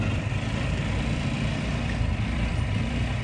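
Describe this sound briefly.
A train coming through a level crossing, hauled by two KAI diesel locomotives.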